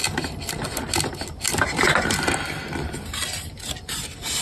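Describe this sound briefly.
The steel point of an awl scratching along a thin wooden strip as it marks the wood.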